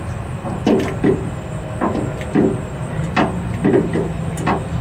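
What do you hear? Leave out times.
Creaking and knocking of a rubber tire toy turning on its strap under a flatbed trailer. There are scattered creaks.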